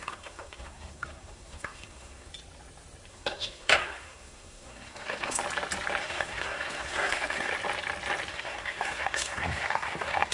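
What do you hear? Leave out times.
Battered chicken legs deep-frying in hot oil, a faint, steady sizzle and crackle of bubbling oil.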